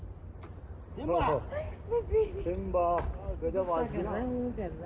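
Steady high-pitched drone of forest insects. Short, pitched, voice-like calls that bend in pitch break in over it from about a second in, several times.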